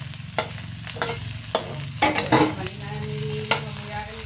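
Chopped onion, ginger and garlic sizzling in hot oil in a metal wok, with a metal spatula scraping and knocking against the pan several times as it stirs.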